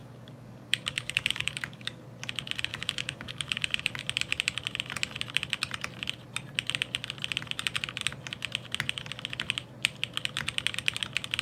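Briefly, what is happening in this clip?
Fast typing on a 60% mechanical keyboard with a ceramic housing.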